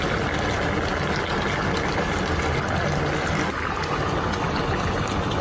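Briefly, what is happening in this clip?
Coconut-milk soup boiling in a stainless steel pot, a steady bubbling.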